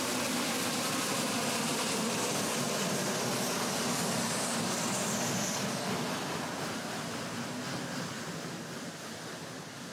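Geared steam locomotive working a narrow-gauge train past, its exhaust and running gear loud at first and then fading steadily from about five seconds in as it moves away.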